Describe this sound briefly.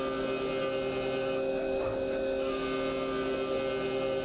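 DMG Mori DMU50 mill's spindle and end mill cutting 6061 aluminium.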